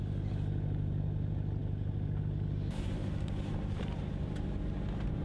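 Fishing cutter's engine running with a steady low drone; about halfway through, a rushing noise joins it.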